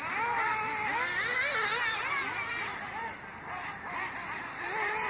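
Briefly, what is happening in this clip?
Radio-controlled off-road buggy's motor, its high pitch rising and falling in quick swells with the throttle as the buggy is driven.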